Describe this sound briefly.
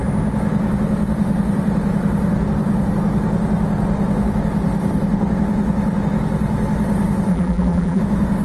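Heavy road traffic noise.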